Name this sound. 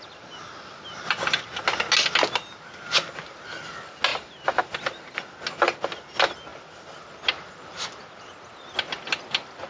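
bag handling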